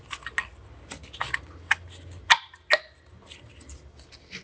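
Small metallic clicks and rattles as a new brake pad is worked into a disc-brake caliper by hand. About two and a half seconds in come two sharp clicks, half a second apart, as the pad's spring clip snaps into the caliper piston.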